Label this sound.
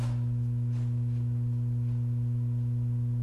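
electrical hum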